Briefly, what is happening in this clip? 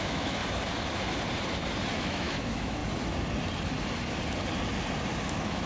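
Steady rushing of a river in flood: fast, muddy water breaking into white water over a drop in the channel.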